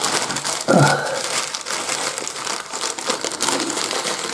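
Clear plastic bag crinkling as it is handled and turned over in the hands, its contents of small terrain pieces shifting inside. There is a brief louder sound about a second in.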